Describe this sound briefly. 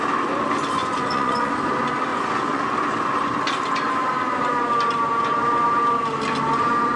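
Boom truck's diesel engine running steadily at raised speed with a high whine.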